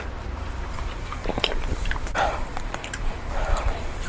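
Close-up eating sounds: chewing and sucking meat from snow crab legs, with short irregular clicks and smacks.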